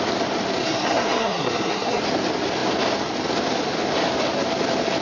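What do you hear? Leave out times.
Steady noise aboard a ferry under way.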